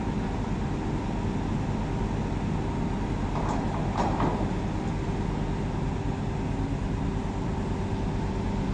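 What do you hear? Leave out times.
Heavy diesel engines running steadily, a continuous low drone with a hum, from the crane and truck working a container lift.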